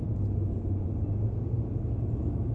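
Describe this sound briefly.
Steady low rumble of a car's road and engine noise at highway speed, heard inside the cabin, with short bits of voices now and then.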